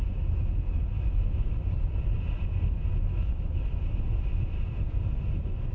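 Steady low rumble from the Falcon 9 first stage's nine Merlin 1D engines still burning just before main engine cutoff, with a faint high whine above it.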